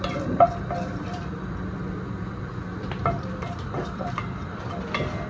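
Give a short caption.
Wooden spatula stirring fenugreek seeds in hot coconut oil in a granite-coated pot: a faint steady sizzle with scattered light scrapes and taps.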